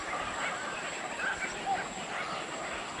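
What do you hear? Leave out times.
A colony of water birds calling: many short, overlapping calls over one another, with a thin steady high tone behind them.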